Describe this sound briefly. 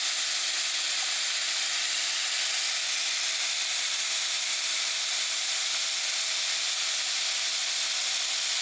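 A huge swarm of honeybees from a disturbed colony buzzing in the air all around: a steady, dense hum with a hissing edge.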